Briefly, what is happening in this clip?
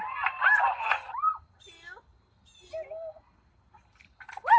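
People's voices.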